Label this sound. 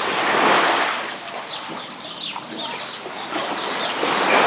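waves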